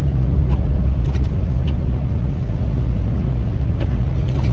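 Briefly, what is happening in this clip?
A 2008 Chevrolet Silverado 2500HD's 6.0-litre gas V8 heard from inside the cab while plowing snow.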